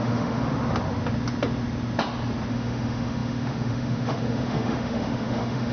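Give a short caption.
Hand work on a truck's wheel-well fasteners, with scattered clicks and taps as push pins and 7 mm bolts are fitted, over a steady low hum.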